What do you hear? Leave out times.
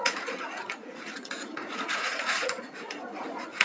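Paper being handled and cut while a box is made: irregular rustles and clicks, with faint speech underneath.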